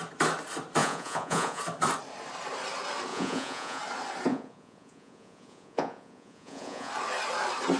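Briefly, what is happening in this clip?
Block plane with a freshly sharpened blade cutting wood.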